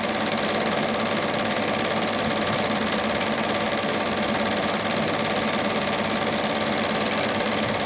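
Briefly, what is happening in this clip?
A cine film projector running steadily.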